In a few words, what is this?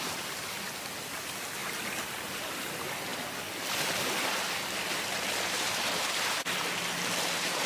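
waves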